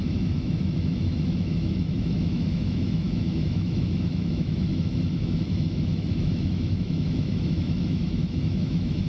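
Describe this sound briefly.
Steady cabin noise inside an Airbus A320-family airliner climbing after takeoff: a continuous low rumble of the engines at climb power and the airflow over the fuselage, heard from a seat over the wing.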